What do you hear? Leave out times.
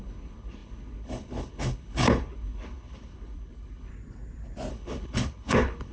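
Chef's knife slicing an eggplant into rounds on a plastic cutting board: two slices, each a few soft cutting sounds ending in a sharp knock of the blade on the board.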